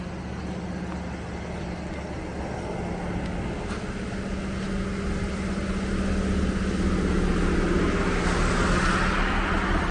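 A motor vehicle's engine running at a steady pitch, growing louder, with a car going by on the road near the end.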